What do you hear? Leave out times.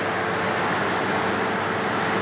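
Corn dryer machinery running: a steady mechanical whir from its electric drive motors and moving parts.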